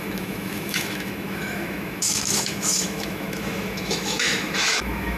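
Crisp fried onions rustling and crackling as a hand scoops them from a plastic tub and scatters them over raw chicken, in a few short bursts, the sharpest about four and a half seconds in.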